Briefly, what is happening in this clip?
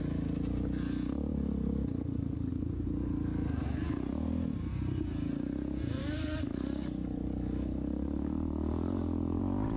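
Yamaha Raptor 700R's single-cylinder four-stroke engine running hard on the trail, its note rising and falling as the throttle is worked.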